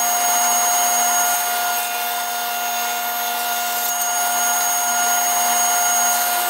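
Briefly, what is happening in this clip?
Table saw running and ripping walnut boards into strips.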